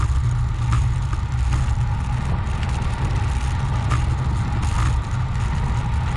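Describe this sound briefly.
Steady wind rush and rolling road noise at speed, picked up by a camera microphone on a moving bicycle: a loud, even low rumble with a fainter hiss above it.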